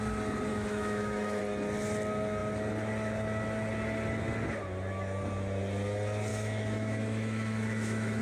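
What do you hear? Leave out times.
Gas leaf blower running steadily at a constant high engine speed, blowing leaves out from under the sawmill.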